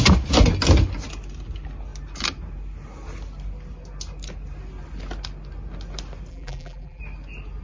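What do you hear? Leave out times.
Small hard clicks and taps of plastic toys being handled in a glass display cabinet.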